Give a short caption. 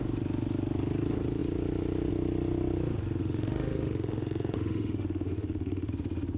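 Off-road vehicle engine running while riding over sand dunes, its pitch dipping and recovering several times with throttle and terrain.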